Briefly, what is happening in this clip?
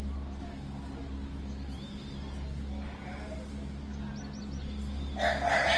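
Steady low hum of the gondola lift's drive machinery, running on without change.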